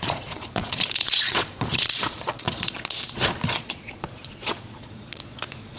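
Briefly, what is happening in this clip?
Clear jelly cube slime being squeezed and kneaded by hand: wet crackling, popping and squelching as the slime and jelly cubes are squished.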